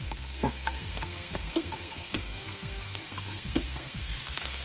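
Steady sizzling from a skillet of collard greens, onion and bacon fat as cooked rice is tipped in, with scattered light ticks and taps of a spatula scraping the rice from a bowl into the pan.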